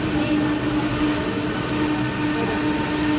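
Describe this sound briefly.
Steady running noise of a diesel-hauled passenger train in motion, heard from inside the coach: a rumble of wheels on rails under a steady hum.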